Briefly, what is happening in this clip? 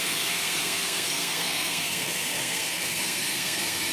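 Homemade band sawmill ripping a log of waru (hibiscus) wood: a steady, loud hiss of the blade running through the timber.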